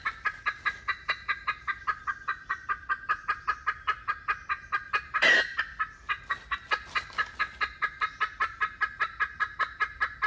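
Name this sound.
junglefowl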